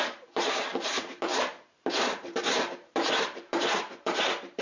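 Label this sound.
scraper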